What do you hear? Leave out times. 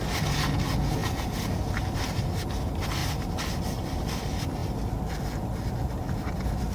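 Biting into and chewing a cheeseburger, with scattered crinkles of its paper wrapper, over a steady low hum inside a car.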